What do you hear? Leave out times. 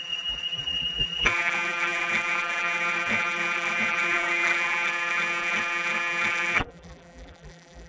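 Commodore 1530 datasette's tape signal played through speakers while a program loads.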